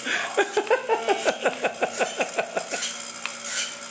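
A woman laughing in a quick run of short, falling "ha" sounds for about two and a half seconds, over a faint steady low hum.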